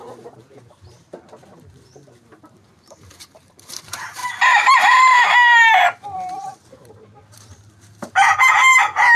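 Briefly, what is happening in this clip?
Roosters crowing.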